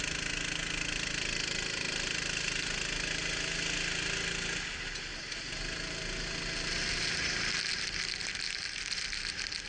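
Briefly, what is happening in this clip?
Go-kart engine heard from on board, its pitch rising and falling with the throttle through the corners, under a loud steady hiss of wind and water spray off the wet track.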